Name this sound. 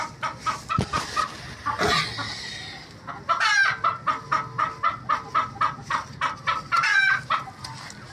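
chicken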